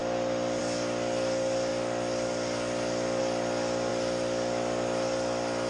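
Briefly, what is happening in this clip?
An engine ticking over at a low idle.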